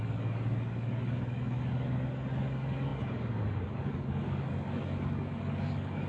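Engine of the vehicle being ridden in, running steadily at road speed under loud wind and road noise. The engine note shifts slightly about three seconds in.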